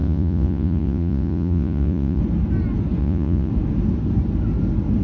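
Steady low rumble inside a Boeing 737 cabin as the airliner rolls on the ground after landing: engine and wheel noise carried through the fuselage.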